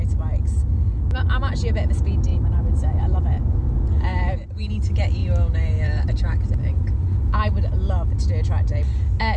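Steady low road rumble inside the cabin of a moving BMW i8, with women's voices and laughter over it. The rumble dips briefly about halfway through.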